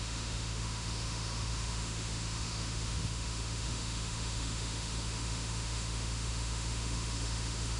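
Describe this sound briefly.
Bench grinder running with a steady hum while a knife handle is held against its soft wheel.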